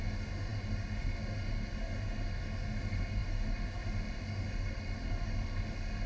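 A steady, deep rumble with a constant layered hum and no distinct events.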